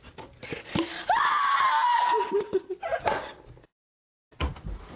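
A young child screaming: a high cry held for about a second, followed by shorter voice sounds. It stops abruptly, and after a brief gap a few knocks follow.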